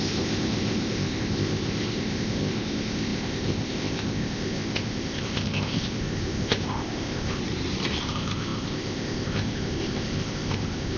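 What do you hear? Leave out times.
Gloved hands pulling wet weed and debris off a neodymium fishing magnet, making a few faint clicks and rustles over a steady rushing noise.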